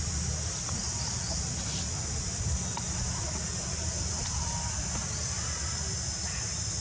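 Steady high-pitched insect chorus, a continuous shrill buzz of crickets or cicadas, over a low outdoor rumble, with a few faint chirps and one sharp click about three seconds in.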